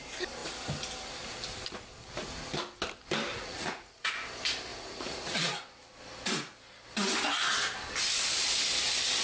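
A run of knocks and bumps from a handheld camera being carried at a hurry. About eight seconds in, a bathroom sink tap is turned on and water runs steadily.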